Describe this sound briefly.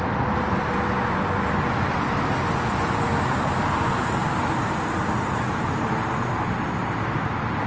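Steady rush of freeway traffic noise from passing vehicles.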